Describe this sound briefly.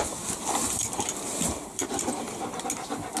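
A dog panting after a walk, with scattered small clicks and knocks.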